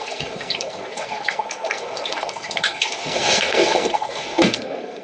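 Water lapping and trickling against the blind, with scattered light clicks and knocks. A single sharp knock stands out near the end.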